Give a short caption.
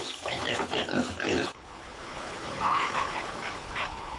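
Piglets suckling at a sow.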